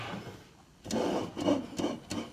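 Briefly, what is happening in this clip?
Drink cans being set down and shifted on a wooden tabletop.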